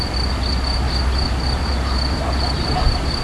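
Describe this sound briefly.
1962-built Soviet ER1 electric multiple unit running past on curved track: a steady low rumble.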